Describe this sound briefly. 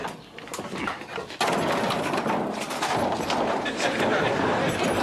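A long steel car exhaust pipe and muffler clanking and scraping as it is wrestled loose and hauled onto a workbench.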